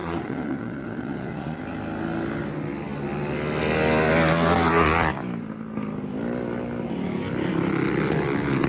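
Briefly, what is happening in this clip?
Dirt-track go-kart engines racing, their pitch rising and falling as the karts lap.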